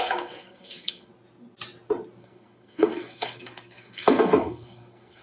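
Objects being handled on a table: about six short knocks and rustles, the loudest a little under a second from the end, over a steady low hum.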